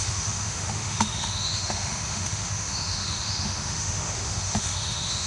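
Forest ambience: a steady high insect drone, with a short two-step call repeated four or five times and a few sharp clicks, over a low rumble.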